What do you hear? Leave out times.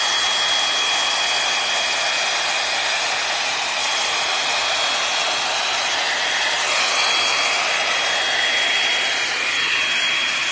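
L'ange Max Volume hot-air brush running, a steady rush of blown air with a thin, constant high motor whine.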